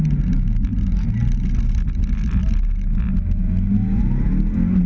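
Mitsubishi Lancer Evolution VI rally car's turbocharged four-cylinder engine heard from inside the cabin at speed, its note dipping about three seconds in and then climbing again as it pulls, over tyre and road noise.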